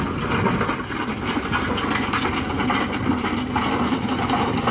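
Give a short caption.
Farm tractor engines running as tractors drive off a ferry's steel loading ramp.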